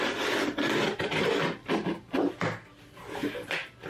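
Box cutter blade slicing through packing tape and cardboard on a shipping box: a long rasping cut followed by several shorter strokes.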